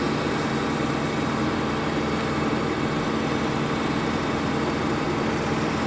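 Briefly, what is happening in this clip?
A 6.4L Power Stroke V8 diesel engine in a Ford F450 bucket truck running steadily at idle, driving the hydraulics that work the articulating bucket boom.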